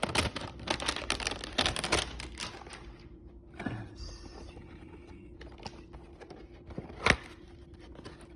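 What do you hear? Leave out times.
Clear plastic wrapper crinkling and tearing as a trading-card box is unwrapped and opened by hand.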